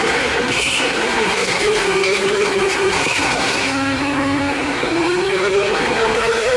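Electric go-kart motor whining, its pitch dropping as the kart slows into a corner and rising again as it accelerates out, over loud, steady wind and track noise. Two short knocks come about a half and three and a half seconds in.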